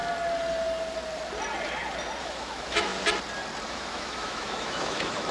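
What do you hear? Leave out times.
Night street ambience on a film soundtrack.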